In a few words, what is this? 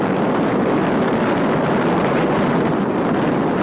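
wind noise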